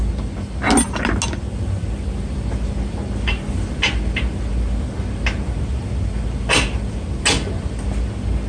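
Sharp metallic clinks and knocks from parts and tools being handled at a car's front steering knuckle during CV axle reassembly. There is a quick cluster about half a second in, then single knocks every second or so, over a steady low hum.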